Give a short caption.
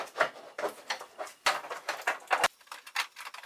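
Hand-tool work on a pickup's bed as it is being unbolted for removal: a dense, irregular run of sharp clicks and knocks.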